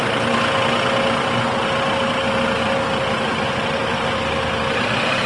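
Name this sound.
tractor engine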